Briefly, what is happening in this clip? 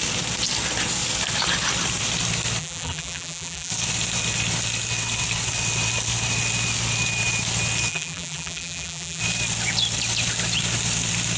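Crackling and sizzling of a cooking fire, with scattered small clicks and knocks from ingredients being handled.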